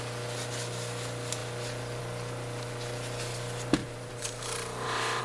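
Steady hum of a lapidary polishing machine spinning a compressed felt wheel charged with cerium oxide, with a labradorite cabochon held against the wheel. One sharp knock about three and a half seconds in.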